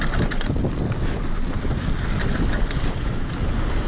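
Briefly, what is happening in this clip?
Wind rushing over the microphone of a camera riding along on a mountain bike, a loud, steady, low rushing noise with scattered small clicks and rattles.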